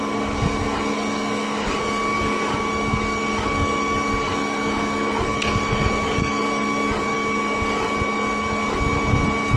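Steady electrical hum made of several held tones over a low hiss, with one faint click about five and a half seconds in.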